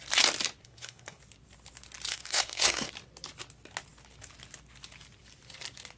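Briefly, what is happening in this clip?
Foil trading-card pack wrappers crinkling and tearing as packs are opened, with the rustle of cards being handled. It comes in short, irregular bursts.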